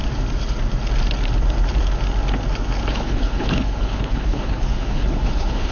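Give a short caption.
Steady low rumble of a car's engine and tyres heard from inside the cabin while driving on a rain-wet road.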